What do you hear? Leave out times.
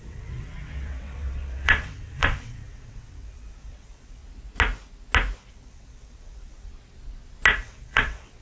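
Tok sen massage: a wooden mallet strikes a wooden peg pressed on the shoulder and upper back.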